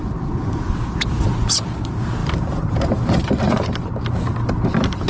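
Scattered clicks and knocks from handling freshly caught white bass on a plastic kayak deck, over a steady low rumble.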